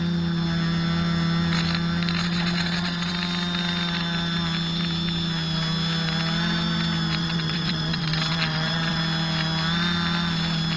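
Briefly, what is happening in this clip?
X550AIOP quadcopter's electric motors and propellers whining, close to the onboard camera.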